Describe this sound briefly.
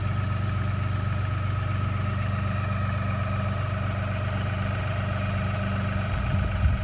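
LS compact tractor's diesel engine idling steadily.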